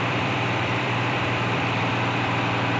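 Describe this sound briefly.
Engine running steadily on a dynamometer test bed, with a strong steady low hum. Its blow-by is being checked on an air flowmeter.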